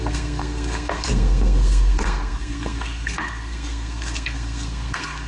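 Metal fork stirring and mashing thick banana batter of mashed saba banana and flour in a bowl, with squelching and scraping and a few sharp clicks where the fork strikes the bowl.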